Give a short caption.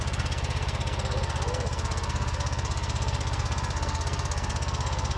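Air-cooled engine of a Craftsman snowblower starting.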